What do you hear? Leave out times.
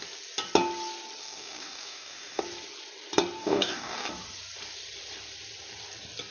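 Slotted metal spoon scraping and knocking against a metal pot as meatballs in a tomato and spice masala are stirred, over the steady sizzle of the oil.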